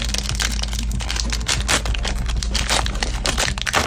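Trading cards and a foil booster-pack wrapper being handled, giving a dense, irregular run of crinkles and small clicks.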